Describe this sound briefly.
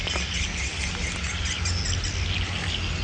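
Small birds chirping over a steady low rumble, with grass and stems rustling against the camera as it moves through the weeds.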